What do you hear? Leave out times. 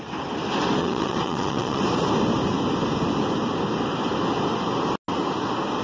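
Ocean surf breaking on a sandy beach.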